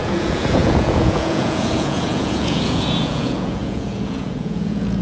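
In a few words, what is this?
truck engine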